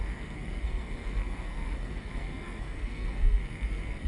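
Steady rushing background noise in a cave passage, with low rumbling from the camera being handled and a short bump about three and a half seconds in.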